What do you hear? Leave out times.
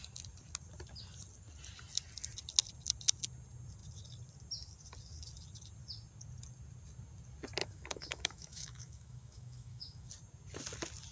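Ground squirrel eating a shelled peanut.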